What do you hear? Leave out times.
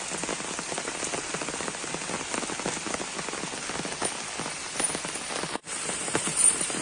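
Steady rain falling on water and broad leaves, a constant hiss with a few brief louder spatters.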